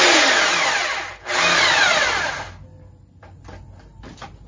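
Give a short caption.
Power drill boring into a masonry wall.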